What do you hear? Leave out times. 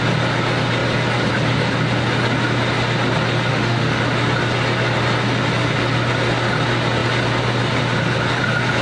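Metal lathe running with a steady motor hum while a carbide-insert turning tool cuts a nut down to size.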